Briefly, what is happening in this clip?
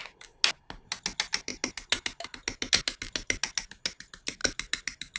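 Small plastic model kit parts being handled and snapped together.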